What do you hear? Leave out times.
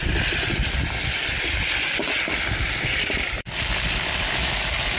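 Lamb meatballs sizzling as they fry in oil in a steel pan over a wood fire, with a metal ladle clicking and scraping against the pan as they are stirred and scooped out.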